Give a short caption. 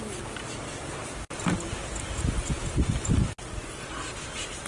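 A cleaver blade scraping across the skin of a raw pig's head in rapid repeated strokes, with the sound breaking off and resuming several times.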